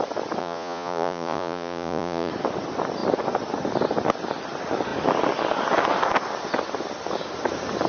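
Wind rushing and crackling over the microphone of a bicycle rider moving at road speed, with a louder gust about five and a half seconds in.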